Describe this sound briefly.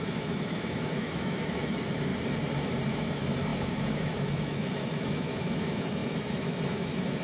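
Turbomeca gas turbine engine running on a ground-run stand: a steady roar under a high compressor whine.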